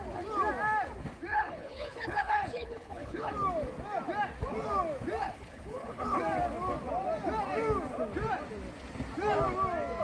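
Several people's voices talking and calling out over one another, with water splashing in the background.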